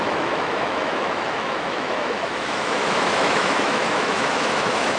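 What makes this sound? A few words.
ocean waves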